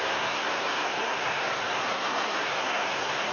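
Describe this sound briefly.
Steady rushing of river water: an even hiss with no distinct events.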